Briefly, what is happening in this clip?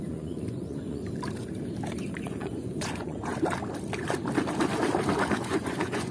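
Muddy water sloshing and splashing as a hand swishes a toy vehicle through it, with trickles and drips.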